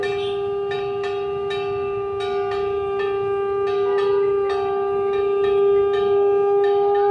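A conch shell (shankha) blown in one long, unbroken, steady note. A quick, even beat of sharp strikes, about three a second, runs behind it.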